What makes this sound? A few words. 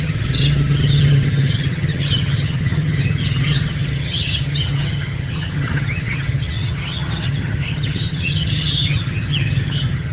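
fish splash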